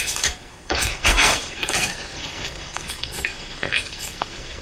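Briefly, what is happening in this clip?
Half-inch combination wrench clinking and scraping on the bolts of a Jaguar XJ's old front ball joint as they are undone.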